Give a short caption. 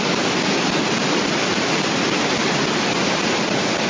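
Floodwater rushing steadily through the open gates of a river weir and churning into whitewater below, in a constant, even rush.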